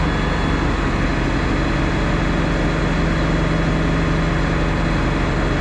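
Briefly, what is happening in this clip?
Heavy diesel engines of a sand-bedder truck and a wheel loader running steadily.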